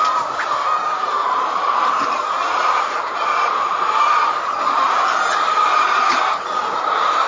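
A flock of white layer hens clucking and chattering together in a continuous chorus.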